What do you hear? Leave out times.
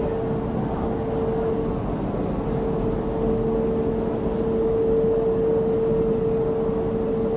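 Steady machinery hum with one constant mid-pitched tone over a low rumble, in the Ocean Express funicular station.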